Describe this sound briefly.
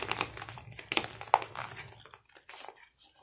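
Paper being folded and creased by hand.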